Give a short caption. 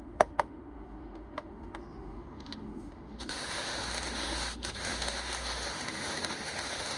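A few sharp clicks and knocks as the hand coffee grinder's catch cup is handled and fitted.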